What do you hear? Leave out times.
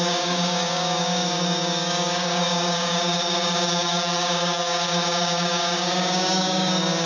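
DJI Phantom 4 quadcopter's propellers buzzing in flight, a hum of several steady pitches.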